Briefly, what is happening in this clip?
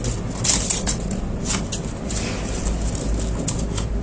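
Green wrapping tape rustling and crinkling as it is stretched and wound around a thin wooden stick.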